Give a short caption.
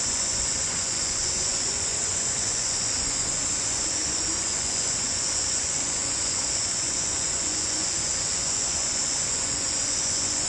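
Steady chorus of crickets, a dense high trilling that runs on without a break, with a faint low hum beneath it.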